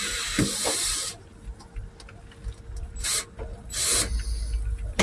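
Ratchet wrench tightening a pipe fitting: a long run of fast ratchet clicks that stops about one and a half seconds in, then two short bursts of ratcheting a little past three and four seconds, and a single click near the end.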